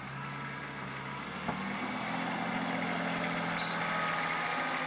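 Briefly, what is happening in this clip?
Nissan Patrol GR 4x4's engine driving off-road, revving up and down repeatedly as it manoeuvres.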